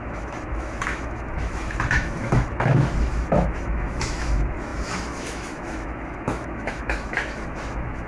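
Knocks and clatter of objects being handled and set down, with a heavier thud about two and a half seconds in and a few lighter clacks after it.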